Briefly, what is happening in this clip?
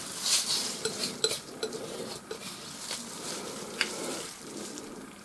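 Steel palette knife scraping and dabbing oil paint.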